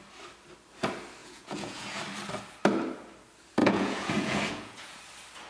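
Old wooden drawer slid out of a worn wooden desk, wood rubbing and scraping on wood, with a few sharp wooden knocks as it is handled. The loudest knock and scrape come a little past the middle.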